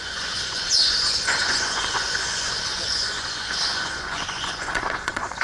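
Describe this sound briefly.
Electric go-karts heard from onboard: a steady high-pitched whine from the electric motors, with tyres squealing through the corners.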